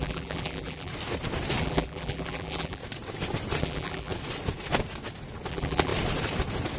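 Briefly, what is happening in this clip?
Wind buffeting an ice-fishing tent: the fabric flaps and rustles in gusts that swell and fade, with many small taps and clicks.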